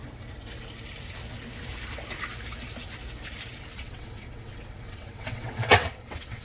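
Seafood-boil water pouring from a large aluminium stockpot into a plastic colander and a stainless steel sink, a steady trickling splash. One sharp knock about five and a half seconds in stands out above it.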